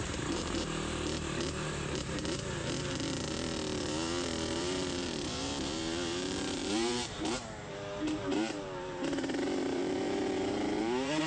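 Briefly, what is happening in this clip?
Dirt bike engine at high revs, its pitch climbing and falling again and again as the rider accelerates, shifts and backs off, with several quick drops and flares of revs.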